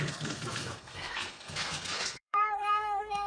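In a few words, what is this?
cat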